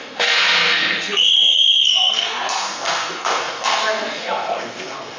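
A sudden loud burst of noise, then a referee's whistle blown as one steady, shrill note for about a second, signalling a stop in the wrestling bout. Several sharp knocks and voices follow.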